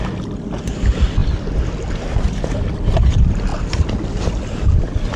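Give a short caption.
Wind gusting over the microphone and water lapping against the rocks.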